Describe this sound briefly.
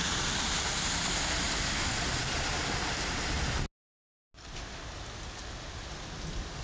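Heavy downpour of rain pouring onto a street and yard, a dense, steady hiss.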